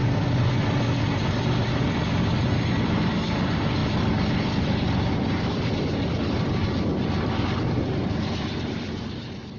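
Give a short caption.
BNSF diesel-electric freight locomotives passing close, with a steady engine drone under the rumble and clatter of the train.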